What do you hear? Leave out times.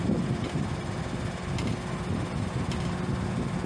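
An engine on a digger derrick truck running steadily, with a few faint ticks now and then.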